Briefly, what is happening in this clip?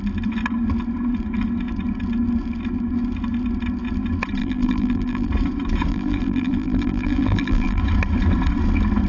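Steady low rumble of a dog scooter rolling fast over a gravel road, picked up by a camera mounted on the scooter's handlebars, with wind on the microphone.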